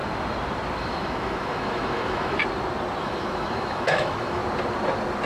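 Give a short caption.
A cant hook knocking against the log and the sawmill's steel track: a few sharp knocks.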